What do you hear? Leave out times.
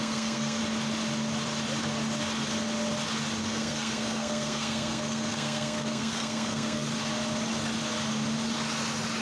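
Self-loading concrete mixer's engine running at a steady, constant drone while its drum turns and discharges concrete down the chute.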